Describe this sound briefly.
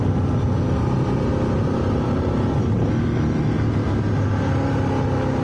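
Motorcycle engine heard from on board while riding: the revs climb and drop several times as it pulls through the gears, with wind noise on the microphone.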